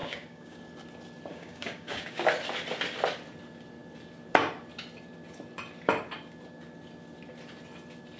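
Kitchen utensils knocking and clattering on a countertop and cutting board as pie dough is rolled out with a wooden rolling pin and apples are sliced. A few quick knocks come at the start, a busier clatter follows about one and a half to three and a half seconds in, and two single louder clunks come about four and a half and six seconds in, over a faint steady hum.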